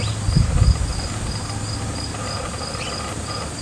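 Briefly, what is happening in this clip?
Insects chirping steadily, a continuous train of short, evenly spaced high chirps.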